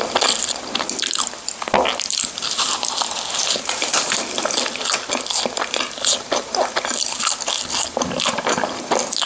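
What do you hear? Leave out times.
Close-miked biting and chewing of Krispy Kreme doughnuts: a dense, irregular run of small crunches, crackles and mouth clicks as the glazed dough is bitten and chewed.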